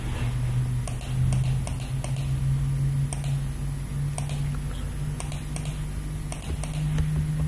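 Computer keyboard keys and mouse buttons clicking irregularly, sometimes several in quick succession, over a steady low hum.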